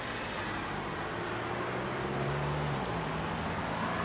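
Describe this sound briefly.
Road traffic: vehicle engines running and passing.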